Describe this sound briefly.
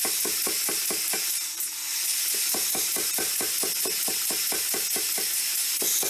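Bulldog air-powered power hammer running, its ram striking red-hot half-inch square bar stock on combo dies in rapid, even blows over a steady hiss. It is drawing the bar down to neck a leaf.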